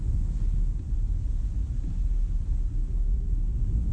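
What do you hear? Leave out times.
Strong wind buffeting the camera microphone: a loud, steady low rumble.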